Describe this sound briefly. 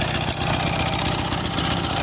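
Kubota K75 hand tractor's single-cylinder diesel engine running steadily while its rotary tiller works the soil.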